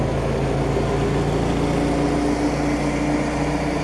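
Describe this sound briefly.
Outboard motor of a passing boat running at speed: it grows louder.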